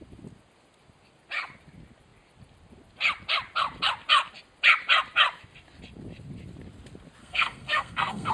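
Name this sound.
dog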